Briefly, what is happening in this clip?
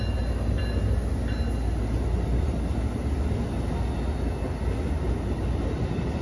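Amtrak passenger train of stainless Amfleet coaches rolling past at low speed on a curve, with a steady rumble of wheels on rail and scattered clicks of wheels over joints.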